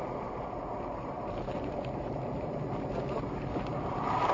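Steady road noise of a car at highway speed, heard from inside the cabin: tyre and wind noise with the engine underneath, growing a little louder near the end.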